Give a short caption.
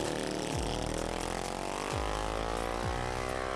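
Small mini bike engines at full throttle as two drag-racing mini bikes launch down the strip, the engine note rising steadily in pitch.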